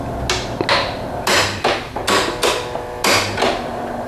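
Piano-key cassette transport buttons on a Hitachi TRK-8800 boombox being pressed and released: about eight sharp mechanical clicks, mostly in pairs.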